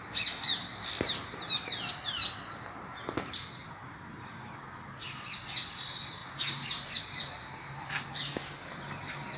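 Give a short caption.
Small birds chirping and twittering in quick clusters of high notes, over a faint steady outdoor background noise.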